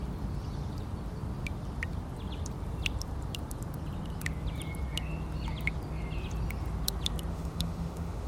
Friedhof Grunewald, Bornstedter Straße, Berlin, Germany - Grunewald Cemetery - quietly dripping tap
Sunny weather. The cemetery is very carefully looked after. Sunday activity is cleaning the paths and watering the plants from one of many taps. The one or two unkempt graves with waist high weeds are so out of place that I found myself troubled and wondering why. What family or friendship history was implied? What had happened to keep them away?